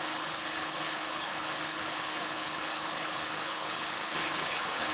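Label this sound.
engine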